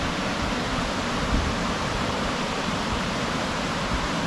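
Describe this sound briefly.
Steady rush of falling water, even and unbroken, with a few faint low bumps.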